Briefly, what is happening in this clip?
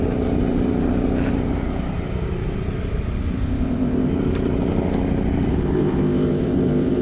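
An engine running steadily nearby.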